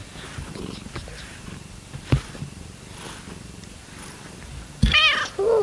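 Domestic cat purring steadily close to the microphone. Near the end a short, louder wavering vocal sound cuts in.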